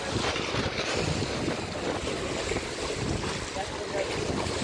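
Choppy river waves washing and splashing against a muddy bank, with wind blowing across the microphone.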